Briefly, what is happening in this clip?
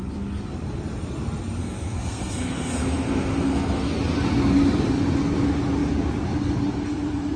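Waratah A-set electric train departing the platform.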